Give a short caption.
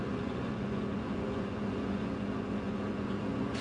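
Wood chipper with a 13 HP Honda petrol engine running steadily, with loud bursts of shredding and rattling each time conifer branches are fed in and chipped: about five bursts.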